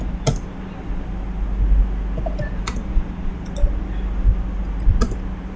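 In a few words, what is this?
computer mouse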